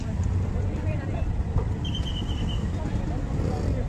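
Street traffic noise: a steady low rumble of vehicle engines with indistinct voices mixed in, and a short high-pitched tone about two seconds in.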